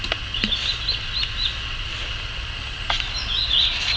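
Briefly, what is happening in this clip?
Small birds chirping now and then over a steady outdoor background hiss.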